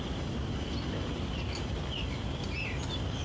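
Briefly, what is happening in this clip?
Outdoor background: a steady low rumble and a steady high hiss, with a few short bird chirps scattered through it.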